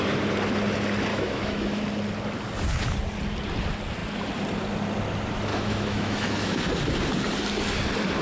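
Small waves washing and splashing against a rock jetty, with wind buffeting the microphone and a low steady hum underneath.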